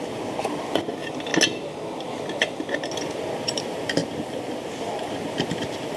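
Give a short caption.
Scattered light metallic clinks and taps as steel transmission gear shafts and an aluminium crankcase half of a 125cc motorcycle engine are handled and set in place.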